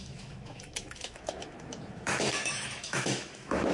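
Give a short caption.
Gunshots on a covered shooting range.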